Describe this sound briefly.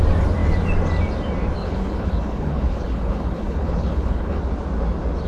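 Outdoor street ambience.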